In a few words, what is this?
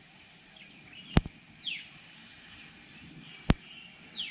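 fishing reel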